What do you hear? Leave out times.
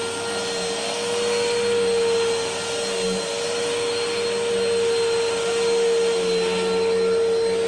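Bissell Helix upright vacuum cleaner running steadily on carpet, with a steady motor whine.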